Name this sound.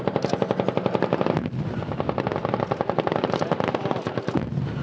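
machine gun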